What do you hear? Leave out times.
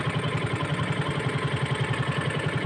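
Outrigger fishing boat's engine running steadily close by, a low, even, rapid pulsing.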